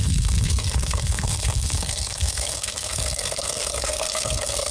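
Water trickling and dripping out of bullet holes in plastic gallon water jugs, spattering onto a wooden bench and the ground, with many small ticks of drops, under a steady low rumble.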